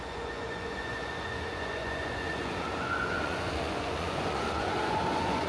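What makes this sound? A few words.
metro train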